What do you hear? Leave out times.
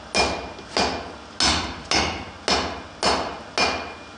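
Blacksmith's hand hammer striking a red-hot steel bar on an anvil. One blow comes first.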